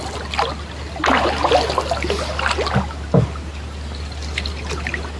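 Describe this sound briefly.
Water sloshing and splashing against a small wooden boat's hull as it moves along the river, with scattered sharp knocks and clicks.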